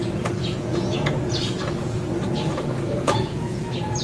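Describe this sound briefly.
Birds chirping in the background, short high calls scattered throughout, with a few sharp light clicks as plastic wire connectors are handled.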